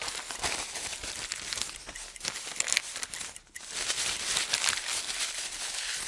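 Dense crackling static with hiss and many small clicks, dropping out for a moment a little after halfway.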